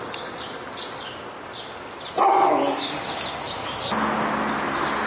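A dog barks once, loudly, about two and a half seconds in, over quiet outdoor ambience with small bird chirps. About a second and a half later the background changes to a steadier hum.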